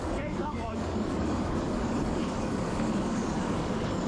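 Dodgem (bumper car) running across the track, a steady loud rumble with noise, while a voice calls out with a rising and falling pitch in the first second.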